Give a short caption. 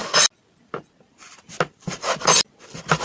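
A large kitchen knife cutting through slices of white bread on a wooden chopping board.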